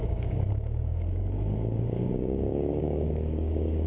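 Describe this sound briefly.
Cessna 172's piston engine and propeller running at takeoff power through the takeoff roll, heard from inside the cabin.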